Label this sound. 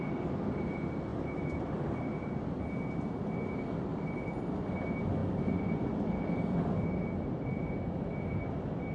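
reversing alarm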